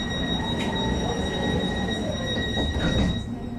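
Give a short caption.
Berlin S-Bahn class 484 electric multiple unit braking to a stop, its drive whine falling in pitch and dying away, over a steady low hum. At the platform its doors open with a series of beeps.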